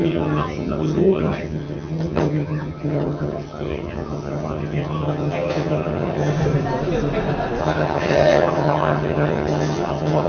St. Gallen (CH), theatre canteen, soccer game
european soccer championship: germany vs. poland. recorded june 7, 2008. - project: "hasenbrot - a private sound diary"